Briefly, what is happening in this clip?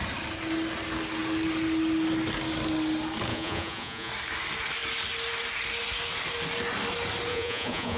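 Kato N scale GE C44-9W model diesel locomotive starting off and speeding up on its track. The small electric motor whines, stepping up in pitch several times as it gains speed, over a rattle of wheels on rail with occasional sharp clicks.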